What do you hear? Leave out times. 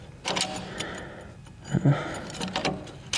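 Metal parts of a go-kart centrifugal clutch clinking and knocking as the clutch drum is worked onto the shoes and crankshaft and won't seat. The sharp clicks come irregularly.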